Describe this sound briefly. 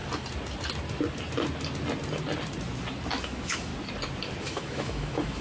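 Close-miked chewing of a mouthful of stir-fried rice noodles (pancit bihon), with wet mouth clicks and lip smacks. A few sharper smacks stand out.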